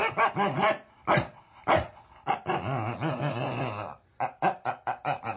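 A dog vocalizing in a string of drawn-out, wavering whines and grumbles, with short breaks between them.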